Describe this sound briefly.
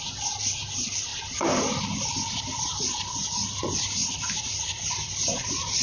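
A blackboard duster rubbing across a chalkboard in repeated wiping strokes, erasing chalk writing.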